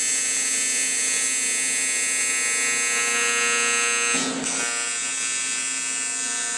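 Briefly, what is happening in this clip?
AC TIG welding arc on aluminum from an inverter TIG machine, at about 148 amps under foot-pedal control: a steady buzzing hum with many evenly spaced tones and a high hiss.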